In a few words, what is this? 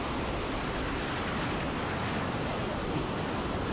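surf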